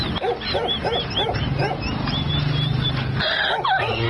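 Dog barking in a quick run of short, high barks, about three a second. A low steady hum runs underneath for a couple of seconds in the middle.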